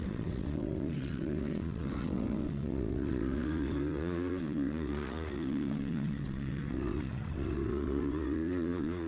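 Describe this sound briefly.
Motocross dirt bike engine ridden hard on a dirt track, the revs climbing and falling again and again as the throttle is opened and shut through the gears.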